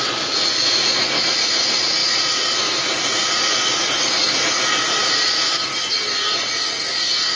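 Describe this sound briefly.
Table saw switched on and spinning up to speed.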